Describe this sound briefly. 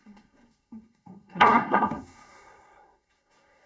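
Heavy metal headstock cover of a 1A616 lathe being worked loose and lifted off: light knocks.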